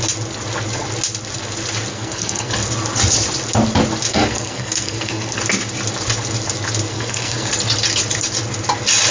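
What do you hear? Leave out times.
Water bubbling at the boil in a stainless steel saucepan on a gas burner, with a metal ladle clinking and scraping against the pot now and then, over a steady low hum.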